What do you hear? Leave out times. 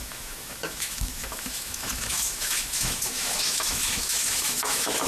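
Light handling sounds of thin balsa wood pieces and a glue bottle on a paper-covered worktable: scattered soft taps, clicks and rustles.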